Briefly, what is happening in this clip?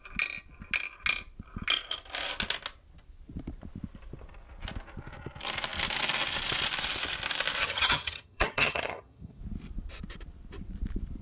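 Plastic dominoes toppling in a chain. There are two long runs of fast rattling, with a string of separate sharp clicks between them as the dominoes fall one by one.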